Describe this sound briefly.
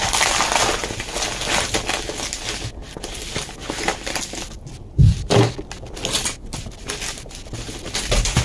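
Clear plastic packaging crinkling as it is handled and folded.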